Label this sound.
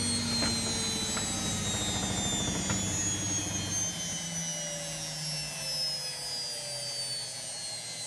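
washing machine motor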